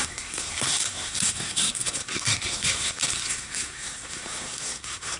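Folding pruning saw cutting through a finger-thick hazel stem: irregular scratchy strokes with a few sharp clicks.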